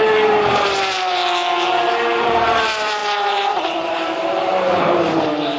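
Race car engine passing at speed, its note falling steadily in pitch as the car slows, with a couple of small steps in the pitch about three and a half and four and a half seconds in.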